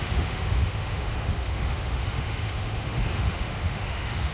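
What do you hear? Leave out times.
Steady wind buffeting the microphone in low, flickering gusts, over the even wash of surf breaking along the beach.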